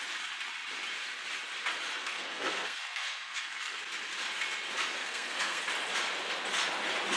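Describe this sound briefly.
Freight train's tank cars and covered hoppers rolling past, their steel wheels clicking steadily over rail joints with continuous running noise.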